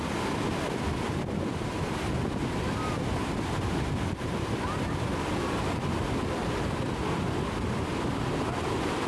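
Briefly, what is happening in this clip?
Whitewater of a river play wave on the Deschutes River rushing and crashing steadily, with wind buffeting the microphone.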